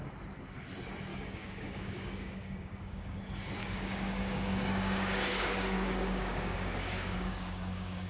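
Electric multiple-unit train pulling out of the station: a steady motor hum under wheel and rail noise that swells to its loudest as the last coach passes, about five seconds in, then fades. A brief click comes at the very end.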